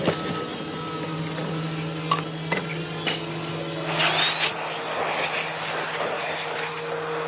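An electric power tool's motor running steadily on wood, with scraping and a few sharp knocks. A higher whine joins about three and a half seconds in and drops away near the end.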